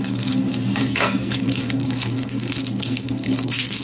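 Foil wrapper of a Pokémon Steam Siege booster pack crinkling and crackling as it is snipped open with scissors and handled, a quick run of sharp crackles.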